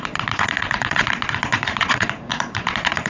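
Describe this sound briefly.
Fast, continuous typing on a Sheesh40 V2 split 40% mechanical keyboard, handwired hotswap with an acrylic case and plate, fitted with unlubed Haimu Sea Salt tactile switches and Aifei white-on-black keycaps. The rapid key strokes pause briefly a few times.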